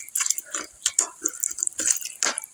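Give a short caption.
Close-miked hand-mixing of food on a plate: fingers squishing rice into mashed bharta and crushing fried dried red chillies, with eating and chewing sounds. The sound is a string of irregular soft crackles and clicks.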